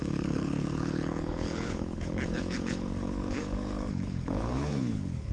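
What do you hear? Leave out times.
Dirt bike engine under way, revving up and easing off with the throttle.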